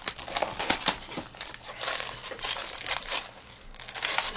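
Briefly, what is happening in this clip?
Trading card pack wrappers being torn open and crinkled, with scattered sharp snaps and clicks from handling the packs and cards.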